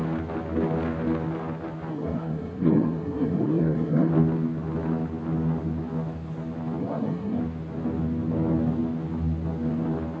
Digulleville, France - Wind inside a mast
Wind recorded inside a tube (windsurf mast), Zoom H6
10 December 2015, 11:20